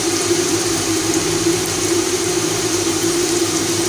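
Oil sizzling around raw beef kofta balls added to a frying pan for shallow frying, over a steady low hum.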